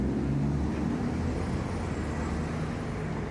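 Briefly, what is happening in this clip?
Milan tram running along street rails and pulling in to a stop, a steady low hum and rumble over street traffic.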